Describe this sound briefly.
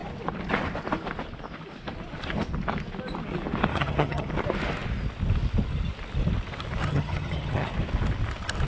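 A mountain bike being ridden down a rough enduro trail. Wind rumbles on the microphone, and the bike gives off irregular knocks and rattles as it goes over the ground.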